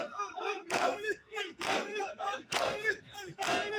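A crowd of mourners beating their chests in unison for matam, one hard slap about every second, five times, while their chanted lament voices fill the gaps between the strikes.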